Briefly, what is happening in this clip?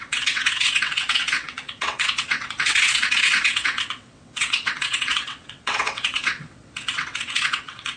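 Tofu 60 mechanical keyboard with lubed, filmed SP-Star Meteor Orange linear switches, PBT Cherry-profile keycaps, case foam and a tape mod, typed on fast: runs of rapid keystrokes broken by brief pauses.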